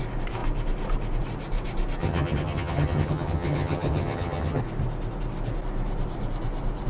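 Coloured pencil rubbing on sketchbook paper in quick back-and-forth strokes, a continuous scratchy rasp as small swatch squares are drawn and filled in with colour.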